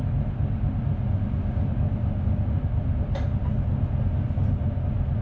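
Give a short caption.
Steady low running rumble of an NS Sprinter Nieuwe Generatie (SNG) electric multiple unit, heard from its driver's cab.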